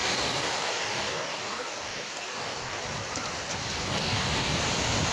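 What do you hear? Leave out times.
Small waves breaking and washing up a sandy beach: a steady surf hiss that swells and eases.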